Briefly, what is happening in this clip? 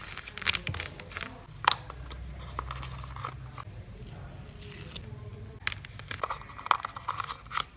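Clear plastic sleeve filled with soft stuffing crinkling and crackling as hands press, rub and smooth it over a spiral notebook, with many sharp crackles and scrapes.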